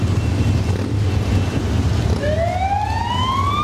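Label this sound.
siren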